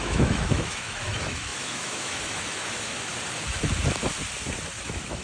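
Heavy wind-driven rain hissing in a violent windstorm. Deep gusty rumbles come about half a second in and again around three and a half to four and a half seconds in.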